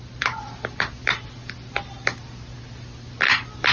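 Scattered soft pops and clicks, about eight of them, as fingers press and handle a small silicone Pop-It keychain, with two louder ones near the end.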